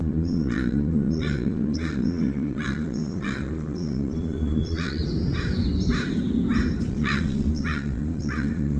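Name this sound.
bird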